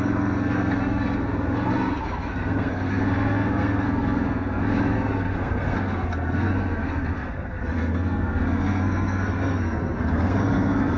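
Farm bike's engine running as it drives across a grass field, its note easing off and picking up again every few seconds with the throttle.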